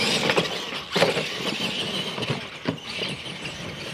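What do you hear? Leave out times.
RC monster trucks racing on dirt: a high electric-motor and gear whine that rises and falls with the throttle.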